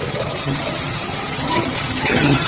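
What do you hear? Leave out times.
Tomato-onion masala frying gently in a kadai as a steel spoon stirs it, a faint sizzle from masala cooked down until its oil is starting to separate.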